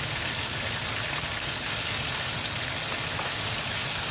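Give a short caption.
Pan of fumbwa in palm-oil and peanut sauce simmering on the stove: a steady sizzling hiss with a few small pops.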